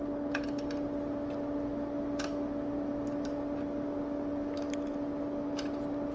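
Powered-up Atari 1050 floppy drive giving a steady hum, with a few scattered light clicks.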